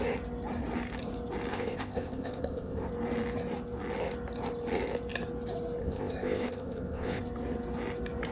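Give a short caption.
Close-up mouth sounds of someone chewing a mouthful of cornstarch.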